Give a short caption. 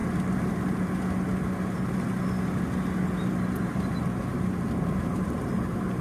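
Car engine and tyre noise heard from inside the cabin while driving, a steady drone with a low hum that holds throughout.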